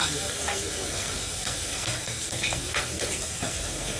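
Meat sizzling on a domed tabletop barbecue grill-pan (mookata), a steady frying hiss, with several sharp clicks and taps of utensils against the pan and dishes, the loudest about three seconds in.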